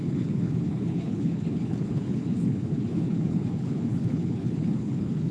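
Steady cabin noise inside a Boeing 777-200 in flight on approach: an even low rumble of engines and rushing air heard through the fuselage.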